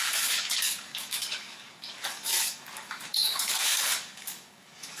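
Aluminium foil crinkling and rustling as a large whole raw fish lying on it is turned over by hand, with a sharp click about three and a half seconds in.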